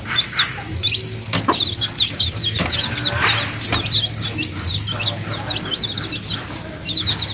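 Caged wild buttonquail chirping: many quick, high, short chirps one after another, with two sharp taps about one and a half and two and a half seconds in, over a steady low hum.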